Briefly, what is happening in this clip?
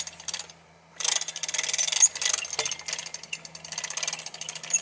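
Hand-cranked ratchet winch on an ATV timber trailer being wound.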